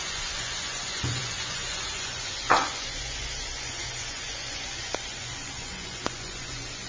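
Sliced onions frying in hot oil in a kadhai: a steady sizzle, with a few knocks and a louder clatter about two seconds in.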